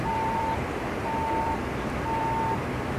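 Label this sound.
reversing alarm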